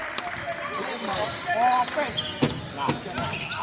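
Indoor basketball game: the ball knocking on the hardwood court several times amid scattered shouts from players and onlookers, with a cry of "oh" at the very end.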